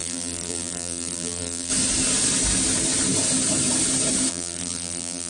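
Water running steadily from a bathtub tap, filling a bubble bath.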